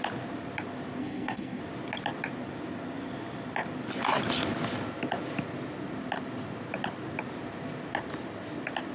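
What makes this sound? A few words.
computer mouse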